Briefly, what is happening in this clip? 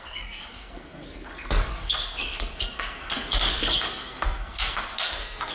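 Table tennis rally: the ball clicks off the bats and the table in an irregular run of sharp ticks.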